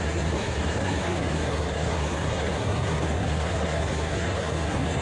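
Steady rushing noise inside an Airbus A320ceo in flight, with a low hum underneath and no change through the stretch.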